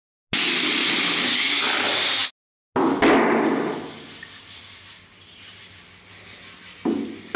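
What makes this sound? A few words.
drill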